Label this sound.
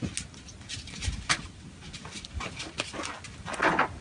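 campfire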